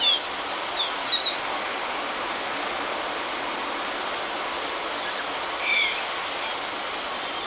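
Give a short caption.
Nature-ambience soundtrack of a phone benchmark's 3D forest scene: a steady rushing background.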